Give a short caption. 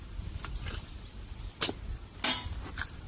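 Small metal camp stove and pot being handled: scattered sharp clinks, knocks and scrapes of metal.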